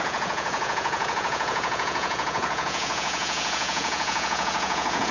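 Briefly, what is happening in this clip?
Coal crusher running under load, with its engine, making a loud, steady, fast mechanical rattle and knock as it crushes coal and its conveyor elevator carries the pieces up onto the heap.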